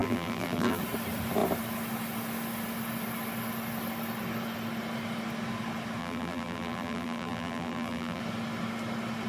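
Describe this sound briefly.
A few clatters of cookware on a grill pan on an electric stovetop.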